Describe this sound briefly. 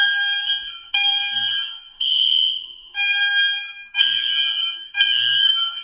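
Two System Sensor fire alarm horns, an SS-24 MASS and a P1224 SpectrAlert Classic set on its electromechanical code 3 tone, sounding together with the fire alarm system in alarm after its pull station was pulled.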